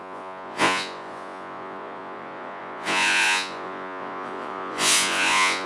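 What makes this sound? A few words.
MIG welder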